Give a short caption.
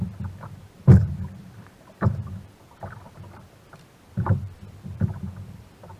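Sea water lapping and sloshing against a kayak's hull, picked up through a camera mounted on the kayak, in irregular low surges. Sharp knocks against the hull come now and then.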